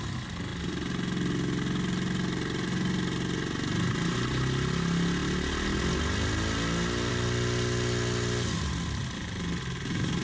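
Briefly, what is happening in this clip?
A homemade paramotor's single-cylinder four-stroke engine runs hard under load, driving its propeller to produce ground thrust. Its exhaust is choked by a dB-killer baffle.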